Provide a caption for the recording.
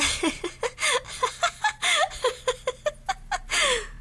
Girl laughing and gasping
some laughter i recorded of myself with the pitch and treble raised
girl, happy, laughing, laughter, woman, chuckle, giggle, laugh, giggling, female